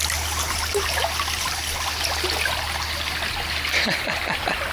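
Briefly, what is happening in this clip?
Shallow stream water trickling and splashing as New Zealand longfin eels thrash at the surface to feed.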